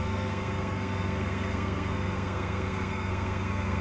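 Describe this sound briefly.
Challenger I ultralight's two-stroke engine running steadily in cruise flight, heard from the open cockpit.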